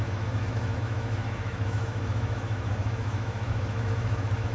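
Steady low hum of a kitchen appliance running, with one light click near the end as a slotted turner touches the pan.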